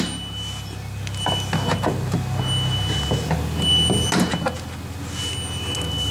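Irregular sharp clicks and knocks of a trim tool prying plastic push clips out of a Jeep Gladiator's front bumper fascia, over a steady low hum.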